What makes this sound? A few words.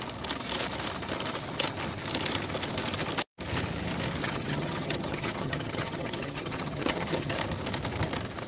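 shopping cart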